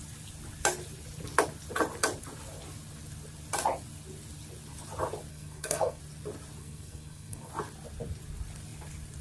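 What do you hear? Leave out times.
A spatula stirring and scraping through sliced snake gourd and boiled chickpeas in a frying pan, with irregular clicks and knocks against the pan. The food fries quietly underneath, over a faint steady hum.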